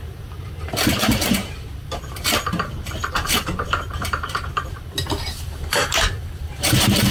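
Industrial sewing machine stitching in two short runs, with pauses between for handling: it is sewing a box stitch through the collar's layers, stopping to pivot at the corners. A sharp click comes about five and a half seconds in.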